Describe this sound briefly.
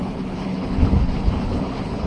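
Bass boat's outboard motor running at speed, a steady drone.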